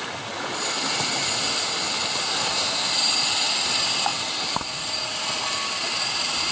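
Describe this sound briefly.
Kayak paddling on open water: a steady rushing noise throughout, with scattered sharp knocks of paddles against the hull or water.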